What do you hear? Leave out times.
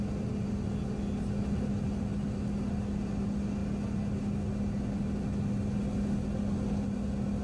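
Cabin noise of a Boeing 717-200 on approach: a steady rush of airflow and the rear-mounted Rolls-Royce BR715 turbofans, with a constant low hum.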